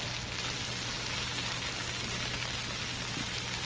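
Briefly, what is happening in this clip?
Pork belly and vegetables sizzling steadily on a large flat iron griddle.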